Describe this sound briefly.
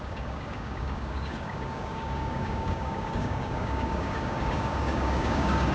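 Class 45 'Peak' diesel locomotive 45060 pulling away, its Sulzer twin-bank engine running under power.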